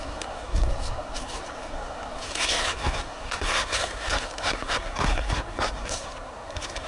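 Close handling noise of paracord being pulled and wrapped around crossed wooden sticks: rustling, creaks and sharp clicks, with a dull thump about half a second in. Dry tinder crackles in the hand near the end.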